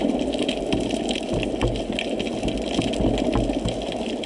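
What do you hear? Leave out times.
Steady, muffled underwater rushing and mechanical whirring heard through a GoPro's waterproof housing, with scattered faint clicks.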